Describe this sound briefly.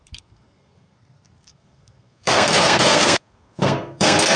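Steel mounting brackets and pliers clattering on the work surface: a few light clicks.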